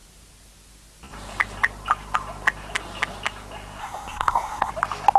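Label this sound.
clacks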